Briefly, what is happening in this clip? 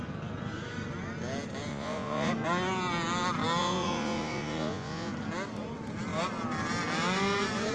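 Small engine of a mini youth ATV revving up and down over and over as it races around a dirt track.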